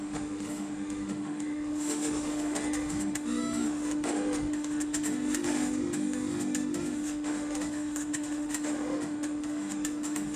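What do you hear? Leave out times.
Roche cobas e 411 immunoassay analyser running samples: a steady hum under repeated clicks and short motor whirs as its pipetting arm and sample disk move.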